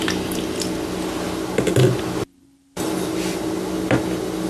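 A few faint, sharp clicks and taps from hands handling plastic ice-pop mould handles and a knife on a hard tabletop, with a brief drop to dead silence in the middle.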